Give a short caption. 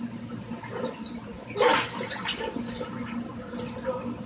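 Insects trilling steadily in the background, a thin high-pitched drone.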